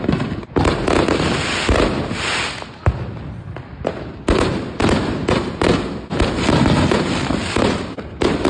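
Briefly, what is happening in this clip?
Aerial fireworks bursting overhead: a rapid, continual barrage of bangs and crackling.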